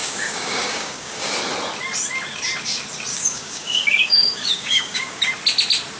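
Small birds chirping faintly, with scattered short high calls and quick trills that grow busier and louder in the second half.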